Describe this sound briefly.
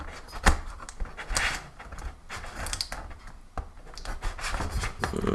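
Scissors cutting open the seal of a cardboard box, with scattered sharp clicks and short scrapes of the blades on the cardboard and rustles as the box is handled.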